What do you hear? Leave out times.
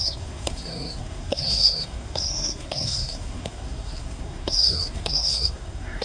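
Baby pigeon (squab) giving a string of high, thin squeaky peeps, about a dozen, irregularly spaced, some bending up or down in pitch.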